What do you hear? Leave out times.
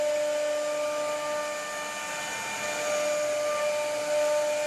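CNC router spindle running and its bit cutting into a wooden door panel: a steady motor whine over a hiss of cutting.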